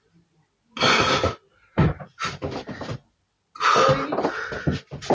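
A man lifting a loaded EZ curl bar, breathing out hard in effortful bursts, with a dull knock about two seconds in.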